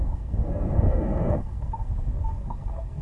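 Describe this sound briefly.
Muffled underwater sound through a camera housing as a swimmer moves among fish.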